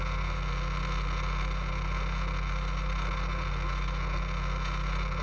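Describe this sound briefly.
Boat motor running steadily while underway: a constant, even drone that holds the same pitch throughout.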